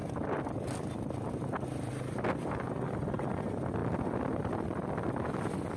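A vehicle's engine running steadily while driving, with wind rushing over the microphone and a few brief rattles.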